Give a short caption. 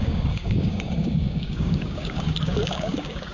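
Wind noise on the microphone over shallow seawater lapping and sloshing around wading legs.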